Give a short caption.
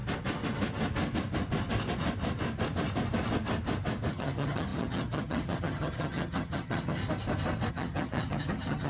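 Steam tank locomotives working hard with a loaded train of wagons: a rapid, continuous run of exhaust beats over the rumble of the train.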